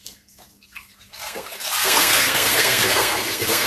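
Dye water streaming and splashing back into the dye pan as a soaked, freshly dyed skein of sock yarn is lifted out of it. A few small knocks first, then the running water starts about one and a half seconds in and stays loud.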